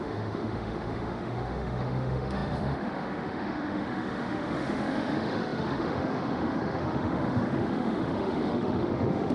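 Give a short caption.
CAF Urbos 3 low-floor trams running on street track.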